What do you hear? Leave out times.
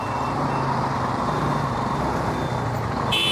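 Motorcycle engine running at low speed in city traffic, with steady road and wind noise.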